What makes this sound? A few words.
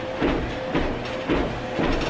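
treadmill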